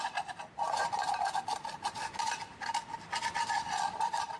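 Hand scraper scraping caked grass build-up off a Honda mower's steel blade disc in quick repeated strokes, with a brief pause about a second in. A steady metallic ring sounds under the strokes.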